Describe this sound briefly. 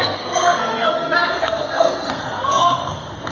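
Basketball dribbled on a hardwood gym floor under the chatter and calls of players and spectators.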